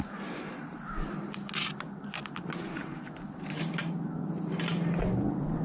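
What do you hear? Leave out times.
Gear and camera being handled: irregular sharp clicks and knocks with some rustling, over a steady high-pitched drone.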